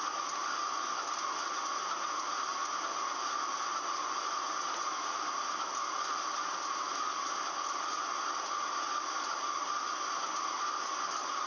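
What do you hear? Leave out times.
Microcut BNC-6500 heavy-duty flat-bed lathe turning a large metal workpiece: a steady, unbroken machining noise with a constant high whine.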